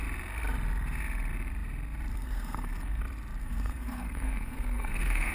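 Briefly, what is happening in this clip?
Rushing airflow and low buffeting on the onboard camera of an Art Tech Diamond 2500 RC glider in flight.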